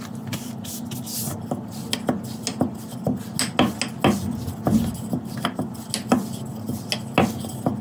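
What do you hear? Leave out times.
Thin wooden rolling pin rolling out dough on a countertop.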